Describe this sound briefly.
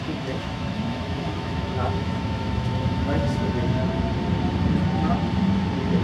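Ottawa O-Train Confederation Line light-rail car pulling away from a station, heard from inside the car: steady running noise that grows louder, with a whine rising in pitch as the train gathers speed.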